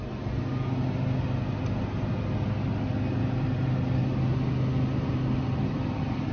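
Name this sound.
freezer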